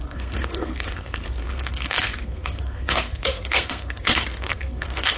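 Clear plastic wrap on a rolled diamond painting canvas being picked at and pulled, crinkling: soft rustling at first, then a run of sharp crackles from about two seconds in.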